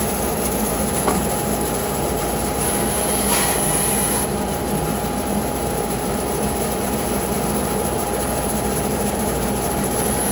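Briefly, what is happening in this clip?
Bandsaw running steadily, its blade cutting through a pecan log with a continuous rasping, rubbing sound over the steady hum of the machine.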